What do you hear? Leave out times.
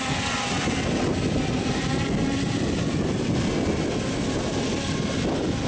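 Steady buzz of multirotor drone motors and propellers in flight, with wind noise on the microphone.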